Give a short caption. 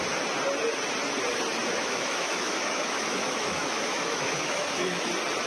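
Steady, loud splashing of several swimmers doing front crawl in an indoor pool, their arm strokes and kicks blending into one continuous wash of water noise.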